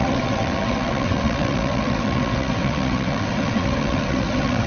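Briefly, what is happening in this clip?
Steady whirring hum of a kitchen appliance running, with no sudden sounds.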